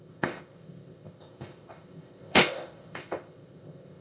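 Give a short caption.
Handling noise from an inspection camera's probe and cable on a wooden tabletop.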